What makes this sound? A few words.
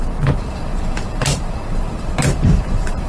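card holder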